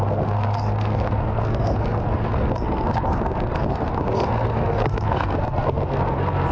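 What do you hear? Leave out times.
A vehicle engine hum under loud, continuous rushing noise.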